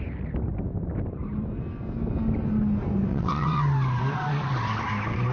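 Nissan Silvia S14 drift car coming in and sliding past close, its engine note rising, falling and rising again with the throttle. From about three seconds in, the tyres squeal loudly as the car drifts.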